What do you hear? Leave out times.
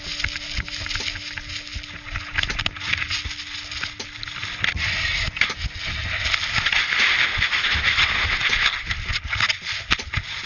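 Sliding avalanche snow rushing and scraping over a helmet camera, with heavy buffeting on the microphone and many sharp crunches and knocks.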